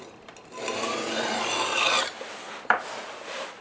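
Kitchen knife blade pushed across a whetstone at a 15-degree angle, its 3D-printed plastic guide sliding on the stone: a rasping stroke starts about a second in and rises over a second and a half. About three seconds in there is a sharp click, followed by a softer scrape.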